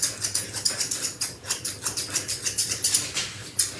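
Thinning scissors snipping a spaniel's coat at the front foot: a quick run of faint snips, several a second.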